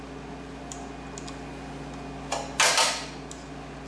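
Small metal tools and parts of a mini lathe's change-gear assembly clicking and clacking as they are handled and unfastened, with a few light clicks and one loud clack about three seconds in, over a steady low hum.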